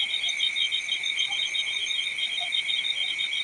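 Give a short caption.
Crickets chirping in a steady, rapid pulsing trill.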